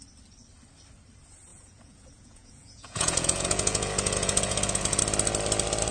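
Handheld petrol earth auger's small two-stroke engine starting abruptly about halfway through and then running fast with a rapid, even firing rattle.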